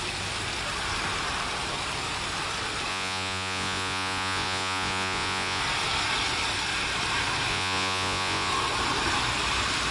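Steady rain falling, an even hiss, with a low steady rumble underneath.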